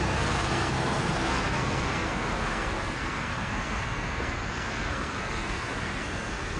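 Boeing 777-300's twin jet engines at takeoff thrust, a steady distant roar as the airliner rolls down the runway, swelling slightly about half a second in.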